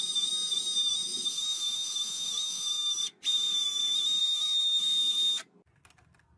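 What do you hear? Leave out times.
Small electric motor whining as it spins up quickly.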